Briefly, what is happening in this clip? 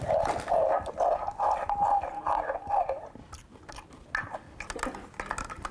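Loud chewing and crunching of a snack amplified through a handheld megaphone, coming out tinny and crackly.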